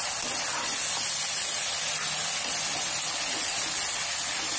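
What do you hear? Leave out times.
Ground chili sambal with anchovies frying in oil in a wok, sizzling steadily, with scattered clicks and scrapes of a flat spatula stirring against the pan.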